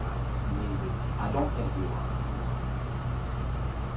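Steady low hum and hiss under a recorded phone call, with faint speech briefly near the start and again about one and a half seconds in.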